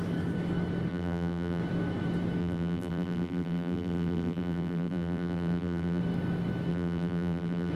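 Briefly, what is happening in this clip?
Steady cabin noise of a Ryanair Boeing 737 jet airliner in flight: engine drone and airflow rush with a strong low hum and a few faint higher tones held evenly. A few faint ticks sound over it.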